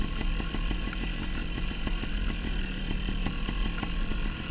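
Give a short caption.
Dirt bike engine running steadily while riding a rough, rocky trail, with scattered knocks and rattles over the bumps.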